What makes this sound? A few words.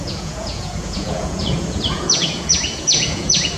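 bird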